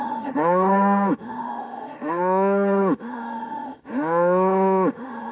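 A cow mooing repeatedly at close range: three long moos of about a second each, with the tail of another just at the start. This is the herd's lead cow calling at the gate, anxious to move now that she knows the gate is about to open.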